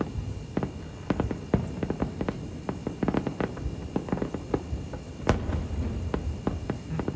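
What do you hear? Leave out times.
Distant fireworks display: aerial shells bursting in an irregular string of booms and crackles over a low rumble.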